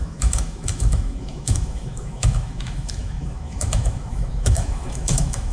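Computer keyboard typing: a run of irregular keystroke clicks with short pauses, as a router command with an IP address is entered.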